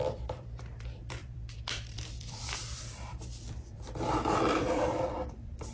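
A sheet of junk-mail paper being folded and creased by hand on a wooden tabletop: fingers rubbing and sliding along the fold. A sharp tick comes about one and a half seconds in, and a longer, louder stretch of rubbing follows past the middle.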